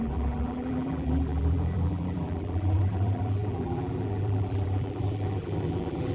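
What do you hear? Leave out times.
A 2001 New Flyer D30LF transit bus's Cummins ISC diesel engine and Allison B300R automatic transmission, heard from inside the bus.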